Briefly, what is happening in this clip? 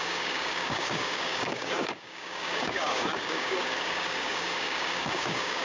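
A motor running steadily under faint, distant voices.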